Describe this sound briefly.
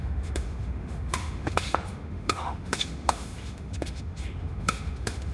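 Pickleball paddles striking a plastic pickleball in a doubles rally at the net.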